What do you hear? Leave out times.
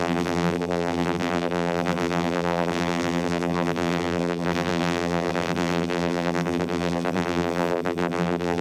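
Loaded grain hopper wagons of a long freight train rolling steadily along the track, a continuous rumble of steel wheels on rail with an occasional wheel click.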